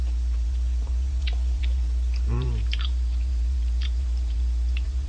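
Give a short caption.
A man chewing a mouthful of thick instant jjajang ramen noodles, with faint wet mouth clicks, over a steady electrical hum.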